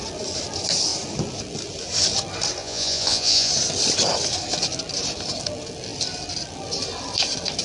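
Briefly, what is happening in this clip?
Sheet of coloured printer paper rustling and crinkling as it is folded and creased by hand into an origami flapping bird, with scattered sharp snaps of the paper.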